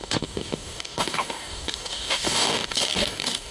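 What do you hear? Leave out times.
A hatchet chopping and splitting firewood into kindling.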